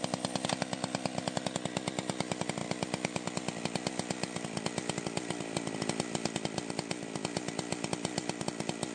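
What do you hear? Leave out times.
Husqvarna 272 two-stroke chainsaw starting warm with no choke at half throttle and running steadily at fast idle.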